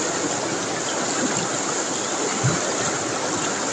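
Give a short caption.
River water rushing over rocks in shallow rapids, a steady rush of white water.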